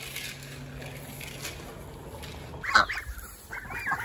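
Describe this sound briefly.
Ducks and chickens calling.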